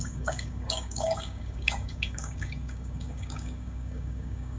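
Liquid poured from a plastic reagent bottle into a glass test tube: a string of small, faint drips and splashes that stops about three and a half seconds in.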